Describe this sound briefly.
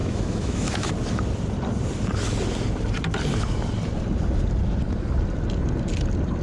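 Wind buffeting the microphone over a steady low rumble of water around a small boat, with a few sharp clicks scattered through.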